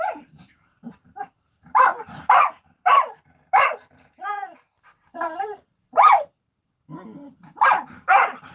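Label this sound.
dog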